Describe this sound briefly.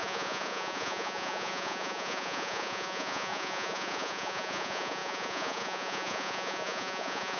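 Small waterfall pouring into a rocky mountain-stream pool: a steady, unbroken rush of water.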